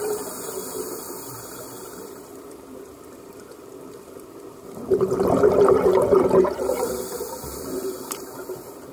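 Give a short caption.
Scuba diver breathing underwater through a regulator: a hiss of inhalation.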